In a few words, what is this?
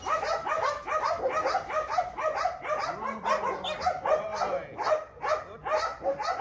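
dog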